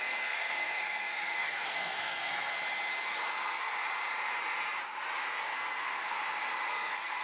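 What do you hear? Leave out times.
Oreva 1200-watt handheld hair dryer running on its third and highest speed setting: a steady rush of air with a thin high whine.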